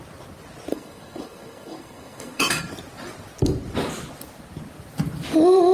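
Small clicks and light clinks in a quiet room, a single sharp thump just past the middle, then near the end a girl's short, wavering vocal exclamation.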